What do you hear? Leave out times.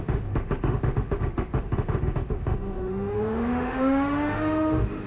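Car engine running hard and revving up.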